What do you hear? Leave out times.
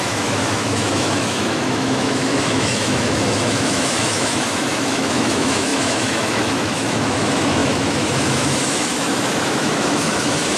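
BNSF double-stack container freight train passing close by: a loud, steady rush of steel wheels on rail.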